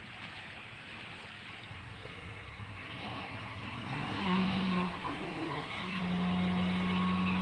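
Cargo landing craft's engine throttling up: a low drone that climbs in pitch about four seconds in and then holds steady and louder, over a haze of wind and water.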